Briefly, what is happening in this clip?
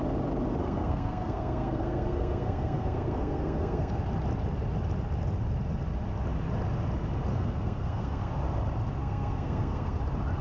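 Two-seater go-kart running steadily at speed, heard from on board the kart.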